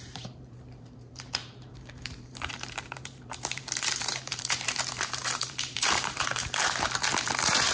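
Foil trading-card pack wrapper crinkling and tearing open. It starts about two and a half seconds in, after a quiet stretch with a few light clicks, and gets louder near the end.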